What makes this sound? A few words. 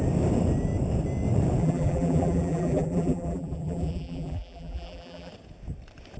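wind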